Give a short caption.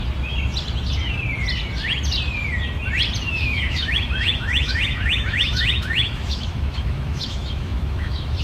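A loud chorus of many songbirds calling from the trees.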